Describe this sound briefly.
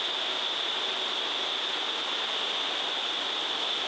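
Vertical wind tunnel of an indoor skydiving simulator running at flying speed: a loud, steady rush of air driven up through the flight chamber, with a steady high whine over it.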